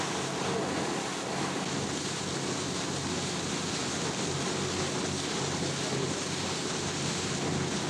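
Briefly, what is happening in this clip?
Passenger ferry's engines running steadily, a low, even drone, under the rush of water along the hull from the wake. Wind buffets the microphone on the open deck.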